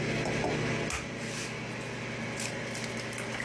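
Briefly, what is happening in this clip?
An egg sizzling as it fries in oil in a hot pan, over a low steady hum.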